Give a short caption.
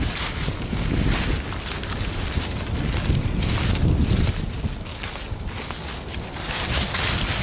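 Wind buffeting the handheld camera's microphone, with repeated rustles and scuffs from clothing and footsteps as the camera moves with people walking.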